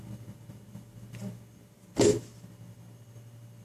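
A single sharp tap about two seconds in, a fingertip striking a smartphone's glass touchscreen, over a faint low hum.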